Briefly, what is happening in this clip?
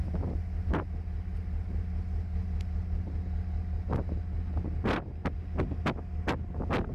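Steady low drone of a ship's engine underway.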